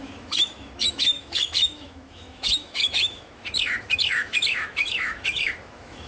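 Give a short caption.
Javan myna singing: fast runs of harsh clicks and chattering notes mixed with whistled gliding notes, in phrases with short breaks between them.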